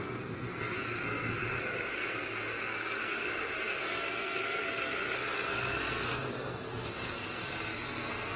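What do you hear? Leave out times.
Engine idling steadily, its low hum and higher whine shifting in pitch a few times.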